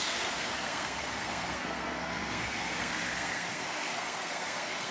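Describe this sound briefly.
Pressure washer running steadily while its wand sprays water down into a kitchen exhaust duct: a loud, continuous hiss of spray over a low motor hum.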